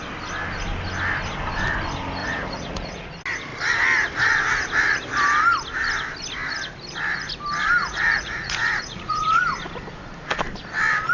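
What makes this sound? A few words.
crow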